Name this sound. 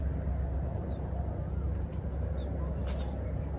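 bird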